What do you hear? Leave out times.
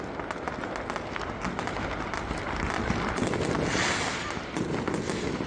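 Fireworks display.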